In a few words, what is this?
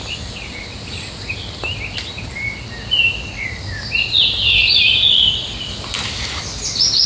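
songbird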